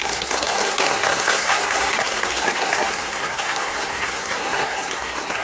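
Crowd applauding, many hands clapping irregularly, with voices among the audience.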